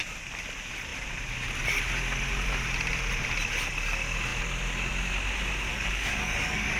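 Vehicle engine running as it drives along a dirt track, with a steady low rumble and wind noise on the microphone; the engine gets louder about a second in.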